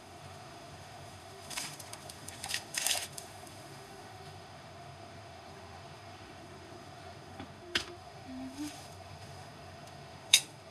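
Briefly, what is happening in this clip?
Meat broth simmering in a steel pot on a gas stove: a steady bubbling hiss, with a few sharp clinks of a utensil against the pot.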